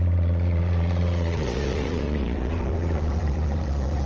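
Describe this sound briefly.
Heavy tracked armoured vehicle passing close.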